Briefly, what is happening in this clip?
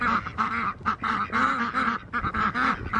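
A flock of white domestic ducks quacking in rapid, overlapping calls almost without pause.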